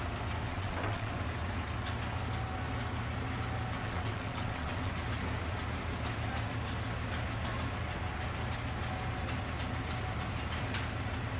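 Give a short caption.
Tractor engine running steadily with a deep, even drone while its front loader carries a sawn oak block on pallet forks.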